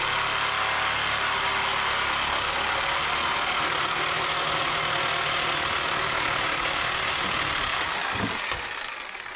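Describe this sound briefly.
An engine running steadily close by, loud and even.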